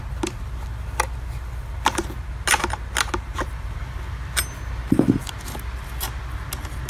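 Scattered light metallic clicks and clinks from handling the chainsaw's bar, chain and tensioner hardware while fitting the bar, with a duller knock about four and a half seconds in.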